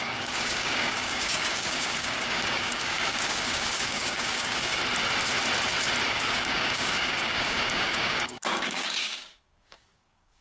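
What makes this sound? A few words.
sound effect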